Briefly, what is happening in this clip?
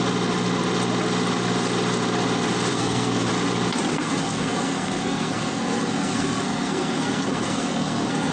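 Sailboat's engine running steadily under the helmsman's control while docking.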